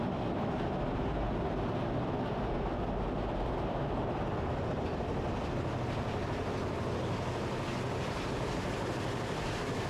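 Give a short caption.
Big Thunder Mountain Railroad mine-train roller coaster running on its track, heard from a rider's car: a loud, steady noise of the train in motion.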